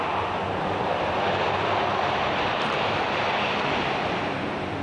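Twin Pratt & Whitney PW2040 turbofans of a Boeing C-32 (military 757-200) running as the jet begins its takeoff run: a loud, steady rushing jet noise that swells a little around the middle.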